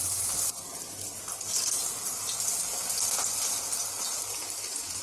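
Potato and vegetable tikkis (cutlets) sizzling and crackling as they shallow-fry in a pan of hot oil, a steady hiss with scattered pops. The sizzle drops a little under half a second in, then swells again in spells.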